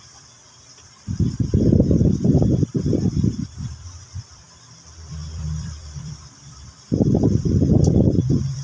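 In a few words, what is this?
knife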